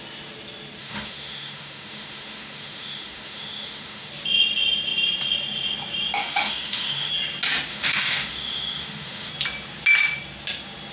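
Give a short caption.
Metal kitchen pots and utensils clinking and clattering as they are handled.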